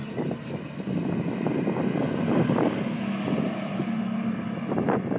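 1966 Chevrolet C10 pickup's engine running under throttle as the truck drives past, loudest as it passes close by about halfway through. Some wind noise on the microphone.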